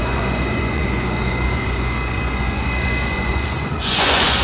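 An R188 subway train at the platform gives a steady low rumble with a faint steady whine. About four seconds in comes a loud, brief hiss of air.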